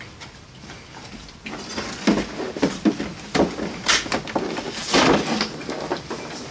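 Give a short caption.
A white board knocked and scraped as it is shifted by hand at the opening of a dog bed enclosure.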